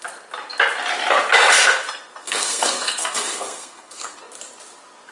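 Steel chains of a manual chain hoist rattling and clinking as they are handled and pulled, loudest about a second in, then dying down to a few light clinks.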